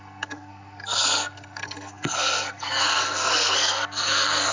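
Barn owl chicks hissing in the nest: harsh, breathy hisses in repeated bursts of half a second to a second, starting about a second in, after a few faint clicks of movement. These are the chicks' begging hisses.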